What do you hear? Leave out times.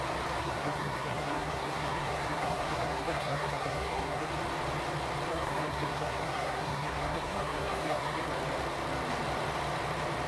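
Diesel railcar engine idling steadily with an even low throb while the train stands still.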